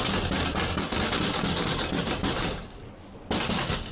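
Loud, rapid rattling knocks, many to the second, for about three seconds, then a shorter burst of the same about half a second later.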